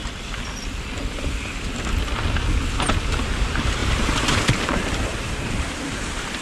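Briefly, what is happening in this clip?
Mountain bike rolling fast down a trail: tyres running over the dirt surface, with scattered clicks and rattles from the bike, under wind rumbling on the action camera's microphone.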